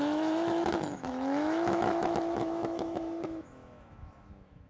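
Datsun 280Z drift car's engine held at high revs through a drift, over a haze of tyre noise. Its pitch climbs, dips briefly about a second in, climbs again and holds steady. The engine note drops away sharply about three and a half seconds in and fades out.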